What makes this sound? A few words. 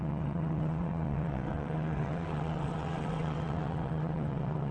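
vehicle engine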